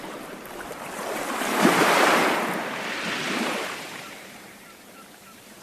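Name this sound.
ocean waves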